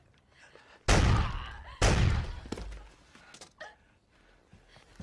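Two loud, sudden heavy thuds about a second apart, each dying away over half a second, followed by a few faint knocks.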